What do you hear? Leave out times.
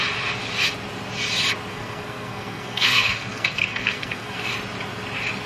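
Short rasping scrapes, about eight of them at irregular intervals, over a steady low engine drone.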